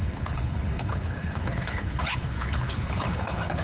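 Skateboard wheels rolling over paving slabs: a steady low rumble with frequent sharp clicks as the wheels cross the joints.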